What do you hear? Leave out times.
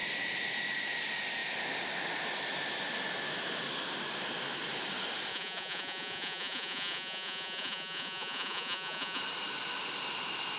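F-35A Lightning II's Pratt & Whitney F135 turbofan running loud at taxi power, a jet rush with several high whining tones that slowly fall in pitch.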